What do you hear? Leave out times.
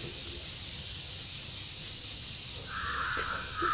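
Steady high hiss of background noise.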